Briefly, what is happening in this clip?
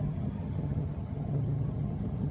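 Caterpillar C13 ACERT diesel engine of a NABI 40-SFW transit bus running while the bus is under way, heard from the rear seats inside the bus.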